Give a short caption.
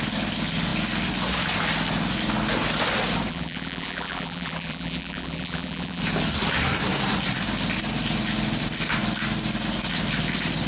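A jet of water from a hose spraying onto a wet concrete floor, a steady hissing splash with irregular spatters, over a steady low hum.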